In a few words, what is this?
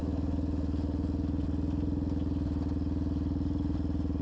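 ATV engine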